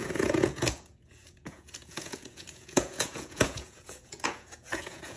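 A knife slicing through the packing tape along a cardboard box's seam, a rasping cut of about a second near the start. Then a series of sharp knocks and scrapes as the cardboard flaps are pulled up and folded open.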